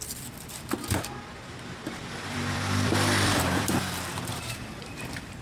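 Two sharp knocks about half a second in, then a motor vehicle's engine swells and fades as it passes, loudest around the middle.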